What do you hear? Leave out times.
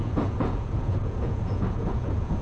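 Enshu Railway 2000-series electric train running on the line, heard from inside the car.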